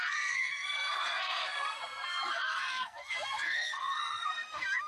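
A group of children screaming and shrieking at once, many high voices overlapping, with a brief lull about three seconds in.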